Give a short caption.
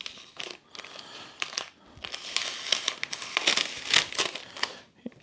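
Blue painter's tape being peeled off an acrylic sheet and crumpled in the hand: an irregular run of crackling, tearing rasps and small clicks.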